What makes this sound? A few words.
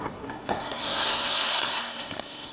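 griddle rubbing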